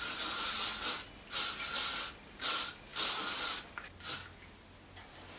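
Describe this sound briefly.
Aerosol hairspray can giving a light spray over a styled hairdo.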